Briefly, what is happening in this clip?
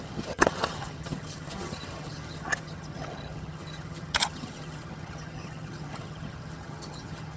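A brumby's hooves moving about a dirt yard inside a steel-panel pen.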